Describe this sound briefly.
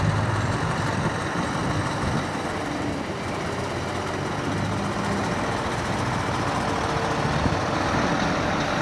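Heavy trucks' diesel engines running as the trucks drive past, over a steady wash of traffic noise.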